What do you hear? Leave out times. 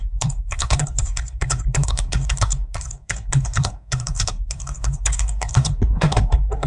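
Continuous typing on a TypeMatrix 2030 keyboard's scissor switches.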